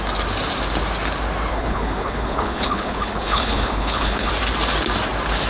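Steady low rumble with a few sharp clicks or snaps in the second half, the loudest about five seconds in and two close together near the end.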